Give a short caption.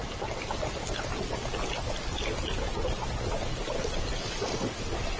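Underwater hydrophone audio of southern resident killer whales: steady water hiss and low rumble with many scattered sharp clicks, the orcas' echolocation clicks.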